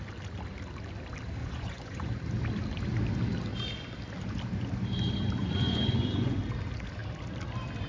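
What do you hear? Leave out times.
Outdoor background noise.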